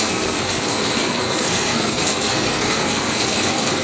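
Lathe turning a 42CrMo4 (4140) steel bar with a CNMG carbide insert on a heavy roughing cut, 5 mm deep at 0.4 mm feed: steady cutting noise full of a dense rattle of breaking chips, with a faint thin high tone.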